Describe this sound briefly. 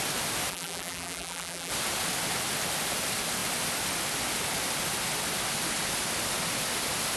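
Small waterfall pouring into a rocky pool, heard up close: a steady, loud rush of falling water.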